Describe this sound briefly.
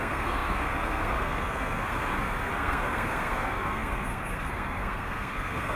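Steady background of distant city traffic: an even hum with no distinct events.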